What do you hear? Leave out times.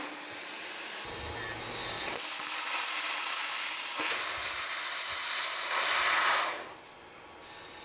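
Plasma cutter arc hissing steadily as the CNC machine torch cuts through steel plate.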